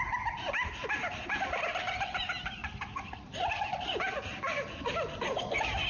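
High-pitched laughter, a rapid run of short falling 'ha' sounds with a brief pause about three seconds in, cutting off abruptly just before the end.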